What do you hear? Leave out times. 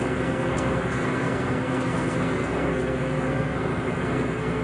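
Diesel engine of a JR Shikoku tilting limited express railcar running under power as the train accelerates away from the station, several tones rising slowly in pitch over a steady low hum, heard from inside the passenger cabin.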